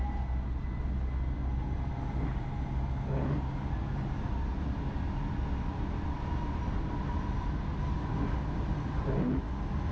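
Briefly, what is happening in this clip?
NS SGM Sprinter electric multiple unit running on the line, heard inside the driver's cab.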